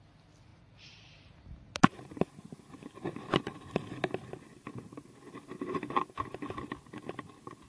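A wooden door being opened: a sharp click about one and a half seconds in, then a run of soft, irregular knocks and rustling as the door swings and someone moves through it with the camera in hand.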